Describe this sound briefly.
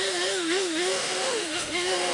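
String trimmer running and cutting thick, wet grass, its motor whine wavering up and down in pitch as the line bogs in the grass and picks up again.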